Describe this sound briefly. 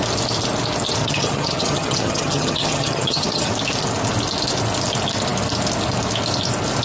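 Breaded cube steak frying in hot lard in a stainless steel skillet: a steady sizzle with many small crackles and pops.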